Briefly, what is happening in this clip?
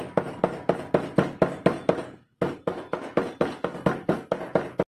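Small hammer tapping a cowhide machete sheath laid over an iron cobbler's stand.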